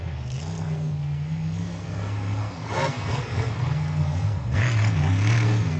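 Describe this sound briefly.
Monster truck engine revving hard and dropping back again and again.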